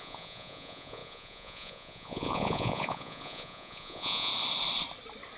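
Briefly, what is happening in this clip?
A scuba diver breathing through a regulator, heard underwater.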